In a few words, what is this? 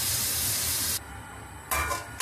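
pots and dishes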